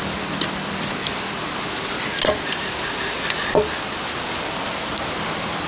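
Handling noise: two sharp clicks about a second and a half apart, the first the louder, over a steady hiss.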